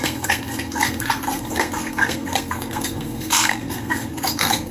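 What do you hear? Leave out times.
Metal spoon beating stiff coffee buttercream in a glass mixing bowl: quick, continual scraping and clicking of the spoon against the glass.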